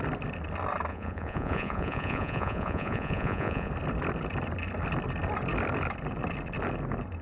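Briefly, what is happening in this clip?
Blokart land yacht rolling over rough asphalt: a steady rumble from its small wheels and frame, with wind buffeting the microphone.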